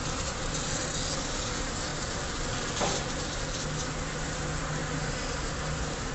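Many bees buzzing steadily as they forage at angel's trumpet (Brugmansia) flowers. A deeper hum stands out for about a second and a half, about three and a half seconds in.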